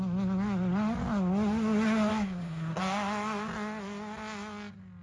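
Trophy truck engine at high revs, its pitch rising and falling again and again with the throttle, then dropping in level about five seconds in.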